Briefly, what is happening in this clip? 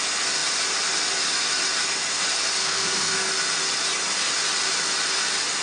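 High-speed rotary carving handpieces grinding nephrite jade with small burrs: a steady motor whine with a grinding hiss.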